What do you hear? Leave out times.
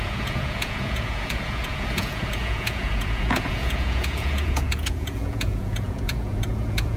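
Car driving slowly, heard from inside the cabin as a steady low engine and road rumble.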